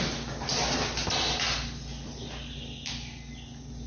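Kraft paper being handled: three short rustles and scrapes in the first second and a half, then fainter rubbing.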